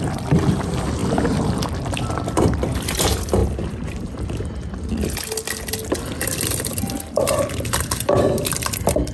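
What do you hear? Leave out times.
A wooden spatula stirring and scraping a thick tomato and ground-beef sauce, first in a nonstick skillet.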